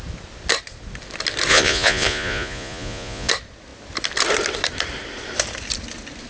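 Two sharp shots from an airsoft sniper rifle, about three seconds apart, with a run of lighter clicks after each shot.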